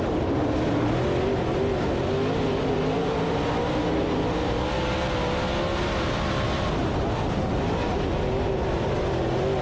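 Dirt Late Model race car's V8 engine running at racing speed, heard from inside the cockpit, with wind and track noise around it. Its pitch climbs for several seconds, drops back, then climbs again near the end as the driver comes off and back onto the throttle around the track.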